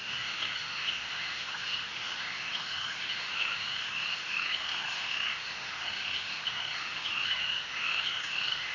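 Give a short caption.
A dense chorus of animal calls.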